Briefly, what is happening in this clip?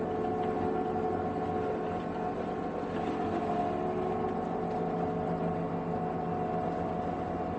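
Energreen ILF S1500 self-propelled mower running steadily at working speed: a constant engine and hydraulic drone carrying several steady tones, its level even throughout.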